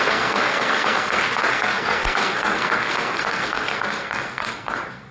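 Audience applauding, a dense patter of clapping that dies away about four and a half seconds in. A single sharp knock stands out about two seconds in.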